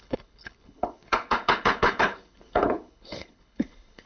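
Hand-pushed bench chisel paring wood on a dovetail joint. About a second in comes a quick run of about seven short, crisp cuts, then two longer scraping cuts near the end.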